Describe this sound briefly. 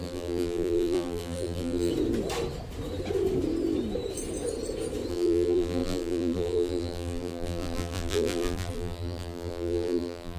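Domestic pigeons cooing, low rolling coos repeating and overlapping throughout.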